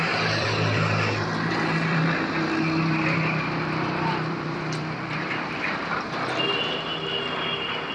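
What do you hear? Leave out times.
Heavy rain pouring down, a dense steady hiss.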